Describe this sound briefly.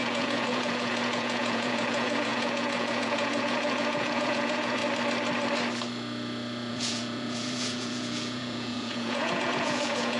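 Table-mounted sewing machine stitching stretchy fabric, running fast in three long spells with two short stops between them.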